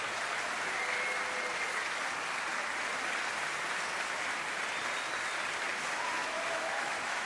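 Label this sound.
audience applause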